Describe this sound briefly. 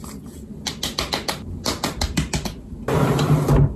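Handling noises in a small room.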